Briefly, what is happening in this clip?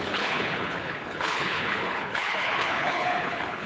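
Ice hockey play on the rink.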